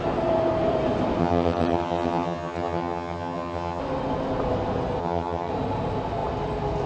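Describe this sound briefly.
Inside an Alstom Citadis 302 tram under way: a steady rumble of the car running on the rails.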